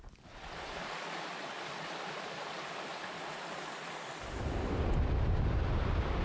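Small rocky creek rushing over stones, a steady hiss of water. About halfway through it gives way to louder surf breaking on the shore, with wind rumbling on the microphone.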